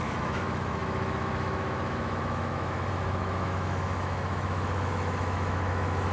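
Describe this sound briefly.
Komatsu WA500-1 wheel loader's six-cylinder diesel engine running steadily as the heavy loader drives and turns.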